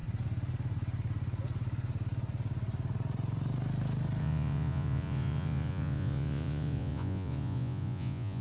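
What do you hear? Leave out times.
A motor engine running steadily nearby, a low continuous hum.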